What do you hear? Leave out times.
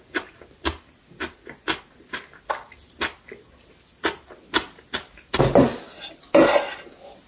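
Close-miked chewing of musaengchae, crisp raw radish strips crunching between the teeth in a quick, regular run of bites.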